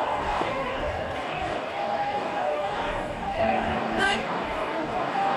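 Sports-hall ambience of murmuring voices with a couple of dull thumps. A little past halfway a short, steady low tone sounds as the round clock runs out, signalling the end of the round.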